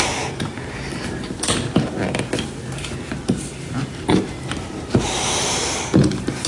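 A few faint, scattered clicks and taps of a small Allen wrench in the set screw under a chrome towel ring's wall mount as it is twisted to tighten the loose ring, with a soft rustle of about a second shortly before the last click.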